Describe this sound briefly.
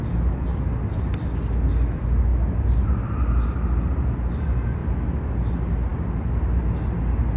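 A steady hum.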